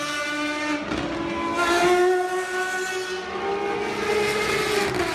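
Ferrari race car engines running at high revs as the cars pass on the circuit, a high-pitched engine note that rises as they accelerate and shifts in pitch.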